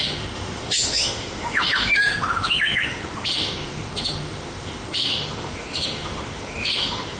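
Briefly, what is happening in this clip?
White-rumped shama of the Medan (Sumatran) type singing: varied whistled phrases with rising and falling glides.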